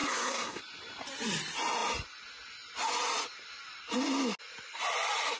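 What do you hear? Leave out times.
A person blowing hard by mouth into the valve of an inflatable air mattress to fill it.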